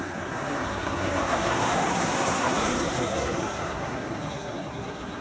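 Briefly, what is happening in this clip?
Expressway traffic going by.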